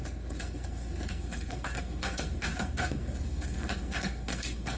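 A deck of oracle cards being shuffled by hand: irregular light clicks and snaps of the cards, over a low steady hum.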